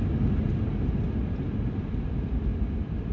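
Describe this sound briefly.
Airbus A320 heard from inside the cabin during landing.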